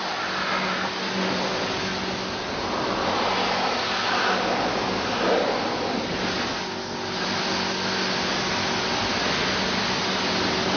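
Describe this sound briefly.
Pressure washer running, a steady motor hum under the loud hiss of the water jet spraying onto a car's bumper and bodywork.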